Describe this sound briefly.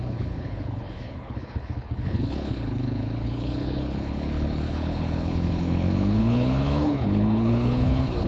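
Suzuki ATV's engine running under the rider, revving up and dropping back again and again as it pulls away and slows in traffic.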